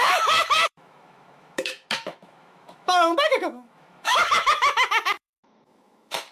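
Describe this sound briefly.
A man's goofy, wordless vocal noises and bursts of laughter in several separate outbursts with short pauses between.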